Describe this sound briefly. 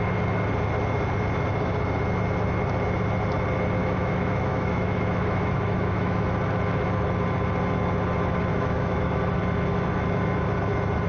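Inside a 2011 New Flyer D60LFR articulated bus at freeway speed: its Cummins ISL9 diesel and Allison B500R automatic transmission run with a steady drone and a few steady whining tones over road and tyre noise.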